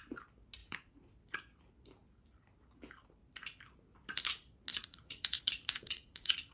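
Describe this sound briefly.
Hard watermelon jawbreakers being sucked and chewed in the mouth: irregular wet mouth clicks and hard candy clacking against teeth.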